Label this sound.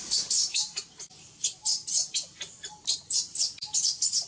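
monkey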